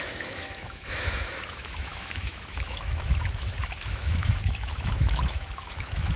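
Muddy rainwater trickling along a shallow spade-cut channel in the grass verge as it drains off a flooded asphalt road into the ditch, with a fluctuating low rumble of wind on the microphone.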